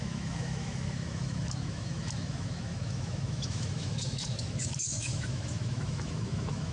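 Newborn baby macaque giving a cluster of short, high-pitched squeaks about halfway through, loudest around four and a half seconds in, while its mother pulls it about. Under it runs a steady low hum.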